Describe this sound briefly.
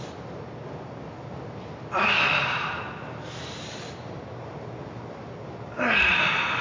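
A man's forceful, effortful breaths through clenched teeth while lifting heavy dumbbells in deadlift reps.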